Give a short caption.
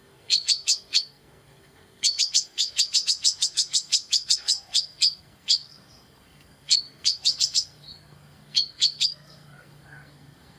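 Female brown-throated sunbird (kolibri kelapa) singing vigorously.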